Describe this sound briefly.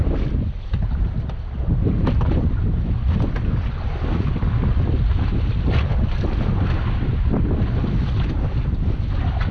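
Steady low wind rumble buffeting the microphone on open sea, with waves washing around a small boat.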